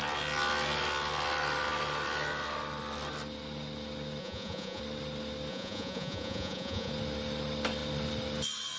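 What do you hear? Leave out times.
Power woodworking machine running while a long plank is fed across its spinning cutter: wood being cut, with a steady motor hum underneath.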